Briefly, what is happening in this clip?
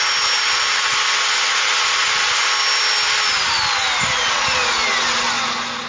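Corded electric drill with a brushed universal motor, running free with nothing in the chuck.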